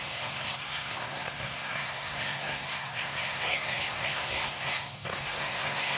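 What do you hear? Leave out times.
Foredom flexible-shaft carving tool spinning a 180-grit sanding drum against wood.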